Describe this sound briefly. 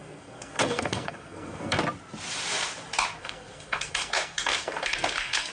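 Recyclable household waste being handled and struck: a rapid, irregular run of sharp clicks, knocks and rattles with short stretches of crinkling.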